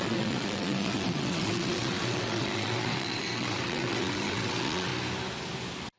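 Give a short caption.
Loud road traffic on a multi-lane city street, with the hum of passing cars and motorbikes.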